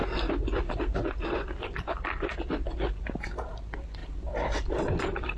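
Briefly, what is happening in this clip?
Close-miked chewing of a mouthful of candy, with many quick, irregular wet clicks and crunches of the mouth.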